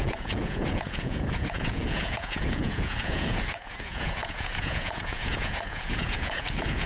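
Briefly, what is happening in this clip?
Running footsteps of an orienteer, with the orienteering map crinkling and rubbing close to the microphone in many sharp little crackles over a heavy low rumble.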